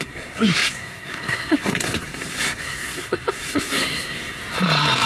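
Small clicks, knocks and light rattling of gear being handled, scattered irregularly, with a louder, longer sound about five seconds in that carries a falling vocal tone.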